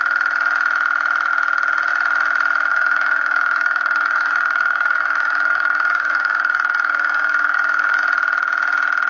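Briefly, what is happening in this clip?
A loud, steady high-pitched tone with a weaker lower tone under it and constant hiss, unchanging throughout.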